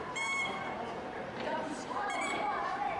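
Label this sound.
bicycle horn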